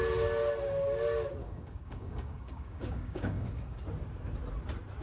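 Coal-fired steam locomotive's whistle sounding a chord of several notes at once over a hiss of steam, cutting off about one and a half seconds in. The train then rolls on with a low rumble and scattered knocks from the wheels.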